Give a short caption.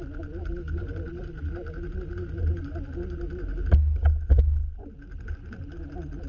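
Muffled underwater noise picked up through a camera housing.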